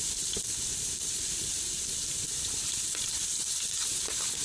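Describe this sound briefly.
Small chopped pieces frying in hot oil in a clay pot: a steady sizzle with scattered pops and crackles.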